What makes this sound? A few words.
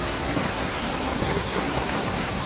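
rain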